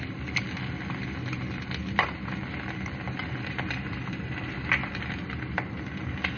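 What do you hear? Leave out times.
An egg frying in a pan: a steady sizzle with scattered small pops throughout.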